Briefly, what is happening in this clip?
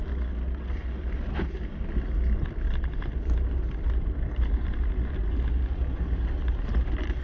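Mountain bike riding fast on a dirt singletrack: steady wind rumble on the microphone over the tyres and the bike's rattle.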